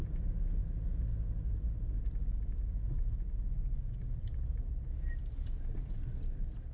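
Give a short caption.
Car engine and road rumble heard from inside the cabin while driving.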